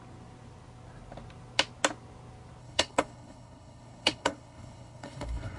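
Three pairs of sharp plastic clicks about a second apart: push buttons on a VTOMAN FlashSpeed 300 portable power station pressed and released to switch its USB and AC outputs. A faint low bump near the end as the unit is handled.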